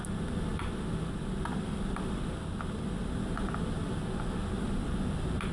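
A few irregular, sharp clicks of a computer mouse over a steady low hum and hiss of room noise.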